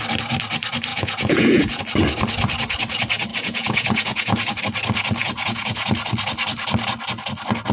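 Scratch-off coating of a lottery scratchcard being scratched away with fast, repeated short strokes. There is one louder scrape a little under one and a half seconds in.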